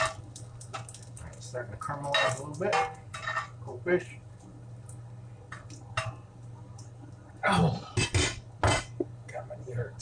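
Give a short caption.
A metal spatula scraping and tapping in a cast-iron skillet while stirring onions, in short irregular strokes.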